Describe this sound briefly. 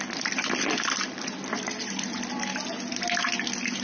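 Running water from a tap pouring over a hand-held block of ice and splashing onto a pebbled concrete floor, thawing the ice, with a few sharper knocks.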